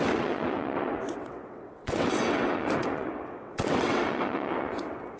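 Four rifle shots from a scoped, wood-stocked rifle, roughly one and a half to two seconds apart. Each is a sharp crack followed by a long, fading echo.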